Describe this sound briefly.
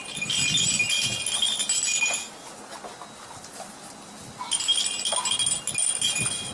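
Metallic chime-like tinkling in two spells.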